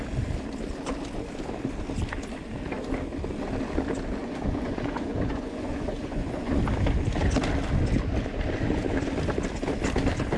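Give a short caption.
Mountain bike riding fast down a dry dirt trail: tyres running over loose dirt and rocks and the bike rattling and clicking over bumps.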